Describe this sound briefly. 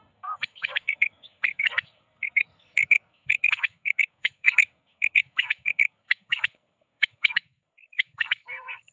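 Quail calling: clusters of short, sharp, rapidly repeated notes.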